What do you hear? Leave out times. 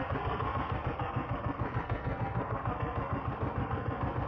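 A bangka's small engine running steadily, with a rapid, even chugging pulse.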